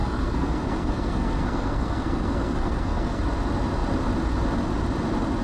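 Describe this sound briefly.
Steady road and engine noise of a car driving through a road tunnel, heard from inside the car.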